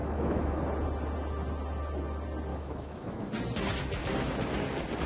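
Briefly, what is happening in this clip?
Heavy rain pouring.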